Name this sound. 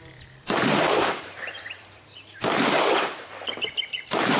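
pepperbox revolver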